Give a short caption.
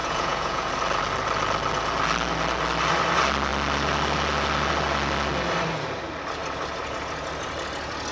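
John Deere 4240's six-cylinder turbocharged diesel engine running cold after an unassisted cold start near freezing, with no block heater, starting fluid or glow plugs.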